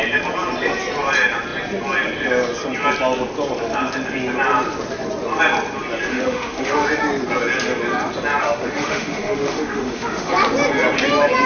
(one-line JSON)
{"title": "Český Krumlov, Tschechische Republik - nádraží", "date": "2012-08-15 13:05:00", "description": "Český Krumlov, Tschechische Republik, nádraží", "latitude": "48.82", "longitude": "14.32", "altitude": "543", "timezone": "Europe/Prague"}